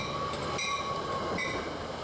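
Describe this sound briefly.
Metra MP36PH-3S diesel locomotive passing close, its engine drone fading as it goes by.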